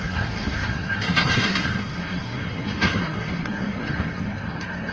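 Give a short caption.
Road traffic with heavy trucks passing, a low rumble that swells and fades.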